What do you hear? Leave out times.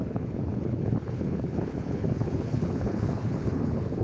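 Strong wind buffeting the microphone over sea waves washing and splashing against concrete breakwater blocks: a dense, steady rush of noise.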